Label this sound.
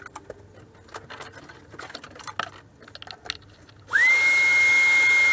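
shop vacuum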